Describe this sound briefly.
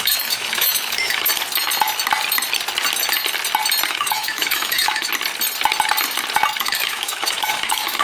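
Wooden Marble Machine 2.1 running: a dense, continuous clatter of glass marbles rolling, clicking and dropping onto wood and metal parts.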